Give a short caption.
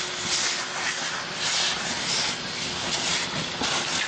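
Shop vac running at full suction with a steady motor whine, its hose nozzle sucking up water and slimy sludge from the bottom of a drained fountain basin. Irregular surges come through as the nozzle gulps air and muck.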